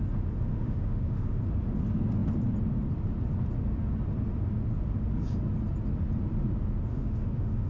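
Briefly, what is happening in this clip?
Steady cabin noise inside an Airbus A350-900 on approach, heard from a window seat over the wing: a low rumble of airflow and the Rolls-Royce Trent XWB engines, with a thin steady whine.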